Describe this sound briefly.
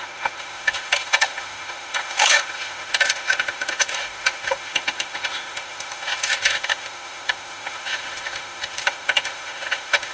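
Scattered small clicks and rattles of hands refitting a MIG welder's control board and its wire connectors inside the sheet-metal casing.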